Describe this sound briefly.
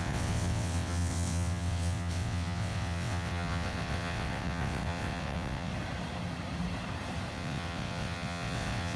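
Double-stack intermodal freight cars rolling past: a loud, steady rumble of steel wheels on rail, laced with fast clicking and clatter.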